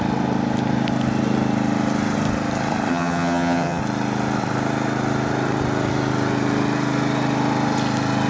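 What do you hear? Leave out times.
Riding lawn mower's small engine running steadily at an even speed.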